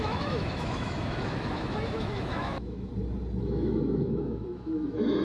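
People's voices over outdoor noise, then after an abrupt cut, about two and a half seconds in, a low rumble from a mine-train roller coaster running on its track, with a brief louder burst near the end.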